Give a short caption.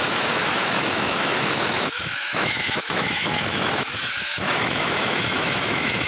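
Electric angle grinder with an abrasive disc cutting into sheet steel.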